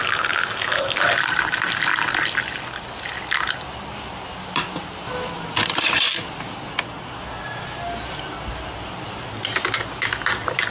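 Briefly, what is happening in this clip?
Water poured into a glass, with scattered knocks.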